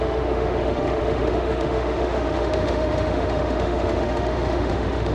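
An engine idling at a steady speed, its even running unchanged throughout.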